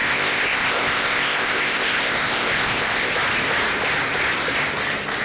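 Large audience applauding steadily, dying away near the end.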